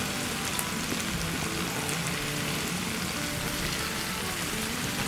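Marinated chicken pieces sizzling in hot oil in a frying pan, a faint steady hiss, with one light tap about half a second in.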